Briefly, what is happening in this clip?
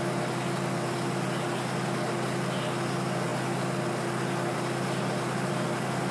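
Diesel passenger train's engine idling at a standstill: a loud, steady hum with a constant drone that does not change.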